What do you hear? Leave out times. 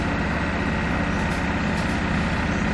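Engine idling steadily, an even low hum that does not change in pitch or level, with a few faint clicks.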